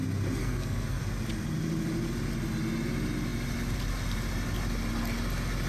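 Toyota FJ Cruiser's V6 engine running steadily at low speed as the truck pushes through a muddy water hole.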